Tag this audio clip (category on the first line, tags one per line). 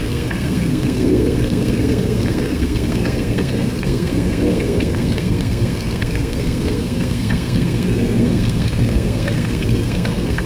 Soundscapes > Nature
phenological-recording
soundscape
sound-installation
alice-holt-forest
weather-data
artistic-intervention
raspberry-pi
data-to-sound
modified-soundscape
field-recording
nature
Dendrophone
natural-soundscape